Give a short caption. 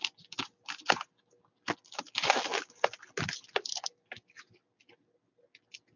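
Trading-card packaging being handled.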